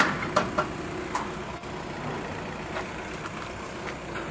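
Steady low rumble of an idling vehicle engine, with a few light clicks in the first second.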